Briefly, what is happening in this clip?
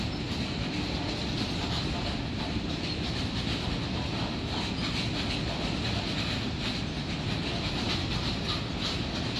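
A freight train of tank wagons rolling past: a steady rumble and clickety-clack of steel wheels over the rails.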